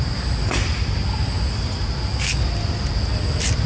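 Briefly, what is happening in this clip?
Forest ambience: a steady high insect drone over a low rumble, broken by three sharp clicks or snaps.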